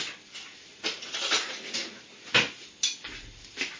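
A metal utensil clinking and scraping against a bowl of beaten eggs: about a dozen short, irregular clicks.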